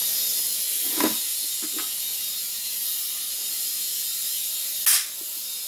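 Toy remote-control helicopter's small electric motor and rotor whirring steadily in flight, a high, hiss-like whir. Two sharp clicks near the end.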